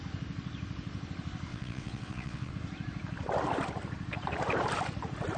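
A small engine runs steadily with a low, even throb. From about three and a half seconds in, three louder bursts of splashy, hissing noise rise over it.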